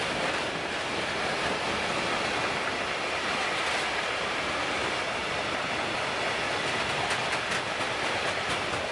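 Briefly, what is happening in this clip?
Long freight train of loaded open coal wagons rolling past, the wheels clattering steadily over the rail joints.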